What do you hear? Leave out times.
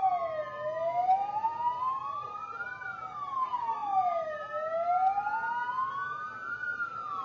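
Emergency vehicle sirens, getting louder as they approach.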